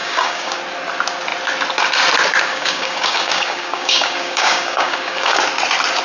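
A plastic zip-lock bag holding a travel toothpaste kit being handled, giving irregular crinkles, rustles and sharp clicks, the loudest about two and four and a half seconds in.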